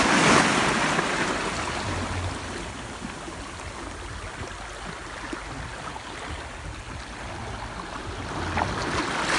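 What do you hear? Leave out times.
Gentle sea waves washing in over rocks and a pebble beach.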